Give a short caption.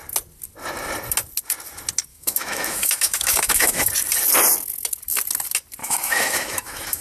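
Mountain bike riding over a bumpy dirt singletrack: a steady metallic rattle and clatter of the bike with irregular sharp knocks from the bumps, over the hiss of tyres rolling through dry leaves.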